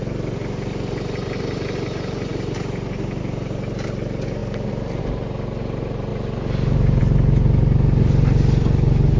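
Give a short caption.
Vehicle engine running steadily at a low hum.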